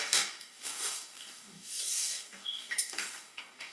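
Chopsticks clicking against a dish, with close-up eating sounds, during a mukbang meal of noodles and fried chicken. There is a string of sharp clicks, the loudest near the start and again about three seconds in.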